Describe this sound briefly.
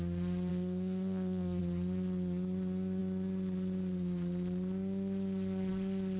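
Motors and propellers of a Xugong 10 multirotor drone in flight, heard through its onboard camera: a steady buzzing whine whose pitch wavers slightly.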